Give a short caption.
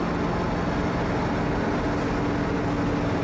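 1967 Ford Fairlane GT's V8 engine running under way.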